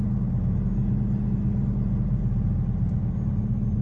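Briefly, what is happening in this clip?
Semi truck's diesel engine running at low speed, heard from inside the cab.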